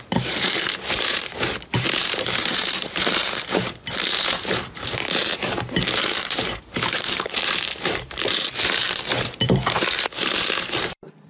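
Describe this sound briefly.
Slime being stretched, squeezed and kneaded by hand, giving dense crackling and popping.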